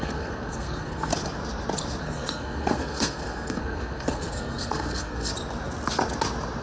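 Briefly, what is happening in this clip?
Tennis balls being struck by racquets and bouncing on an outdoor hard court: a scattering of sharp knocks.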